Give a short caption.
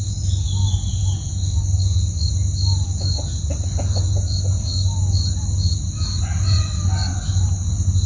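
Rural outdoor ambience.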